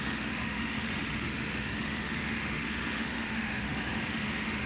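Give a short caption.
Ford 4610 tractor's three-cylinder diesel engine running steadily, heard from the driver's seat beside its upright exhaust stack, with a strong, even hum.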